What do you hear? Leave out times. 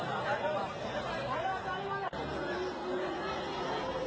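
Crowd of guests talking and calling out over one another, a busy chatter of many voices.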